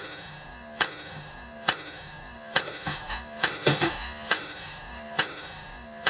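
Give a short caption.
System Sensor SP1R2475ADA's 24 V, 75 cd strobe flashing.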